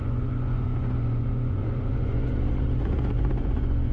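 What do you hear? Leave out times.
Motorcycle engine running under way.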